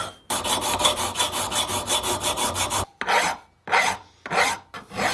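Steel hand file rasping across a cast bronze nut held in a bench vise, deburring it and filing it smooth. A quick run of short, even strokes lasts about two and a half seconds, then four slower separate strokes follow.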